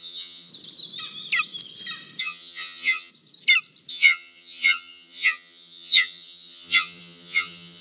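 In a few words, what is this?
eagle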